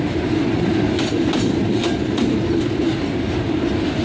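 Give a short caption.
Covered hopper wagons of a freight train rolling past close by: a steady rumble with rapid clicks and clatter of the wheels over rail joints. A faint wheel squeal comes and goes as the wagons take the curve.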